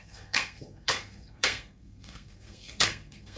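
A deck of tarot cards handled and shuffled by hand, giving a string of sharp, light card slaps about every half second, with a short pause in the middle.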